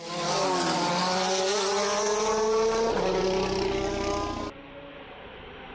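Propeller aerobatic plane's piston engine at full power as it pulls up into a steep climb, its pitch sliding down and then back up. About three-quarters of the way through the sound cuts off abruptly and is replaced by a quieter, duller engine drone.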